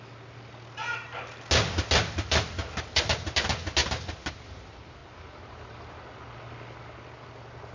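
Live military gunfire: a rapid, irregular volley of about a dozen sharp cracks over roughly three seconds, over a steady low engine hum.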